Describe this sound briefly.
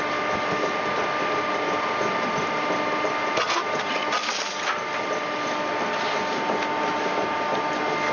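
Motorised soil brick press running: a steady mechanical noise with humming tones that shift now and then, and a few sharp knocks.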